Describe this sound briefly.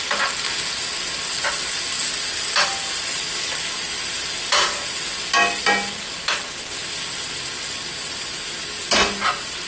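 Sausage and apple pieces simmering in chicken broth in a cast iron skillet with a steady sizzle.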